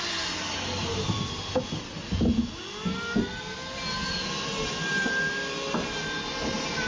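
A motor running with a steady whine that drifts a little in pitch, with a few sharp knocks, the loudest about two and a half seconds in.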